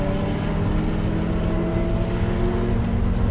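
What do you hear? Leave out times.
Audi R8's 4.2-litre V8 heard from onboard, accelerating under load with its note climbing slowly, over heavy road and wind rumble.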